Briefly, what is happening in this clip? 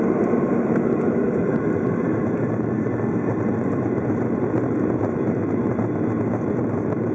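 Boeing 737-800's CFM56-7B turbofan engines running steadily at taxi power, heard inside the cabin from a seat over the wing: an even hum and rush.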